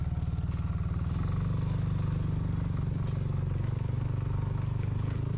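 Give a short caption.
Small motorcycle engine running steadily while riding along a dirt road, heard from on the bike.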